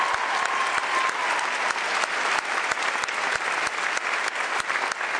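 Many people applauding steadily, a dense patter of hand claps from the choir and audience.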